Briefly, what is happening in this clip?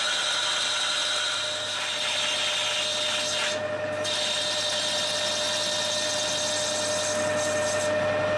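Metal lathe turning a PB1 phosphor bronze valve spindle, with a steady whine from the lathe's drive and the hiss of the tool cutting.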